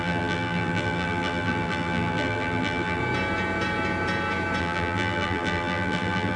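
Helicopter cabin noise in flight: a steady, loud drone of the rotor and turbine engine, with steady high whine tones over it.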